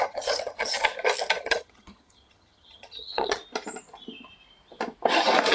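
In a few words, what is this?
ratchet wrench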